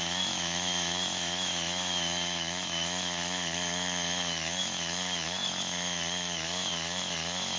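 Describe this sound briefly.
Small engine of a Ching Yee mini power tiller running steadily as its rotary tines till loose soil, its pitch wavering slightly with the load.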